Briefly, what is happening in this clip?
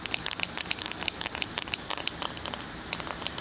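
Fingers and nails tapping rapidly on a cell phone in a hard case, held right at a binaural microphone.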